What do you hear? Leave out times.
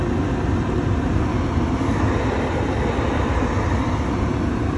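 Ford Maverick's heater blower running on full, a steady rush of air through the dash vents inside the cab.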